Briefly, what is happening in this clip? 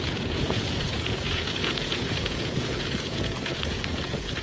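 Bicycle tyres rolling over a crushed-gravel trail: a steady crackling crunch with many small clicks. Wind rumbles on the microphone underneath.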